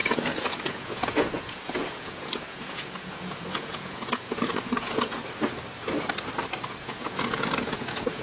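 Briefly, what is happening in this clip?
Plastic parts of a touch-free soap dispenser being handled and fitted together: scattered light clicks, taps and scrapes.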